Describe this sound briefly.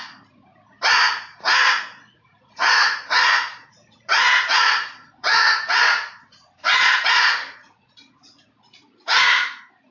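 A white cockatoo and a small dog trading barks, the cockatoo mimicking a dog's bark. There are over twenty short, loud barks, mostly in quick pairs or threes.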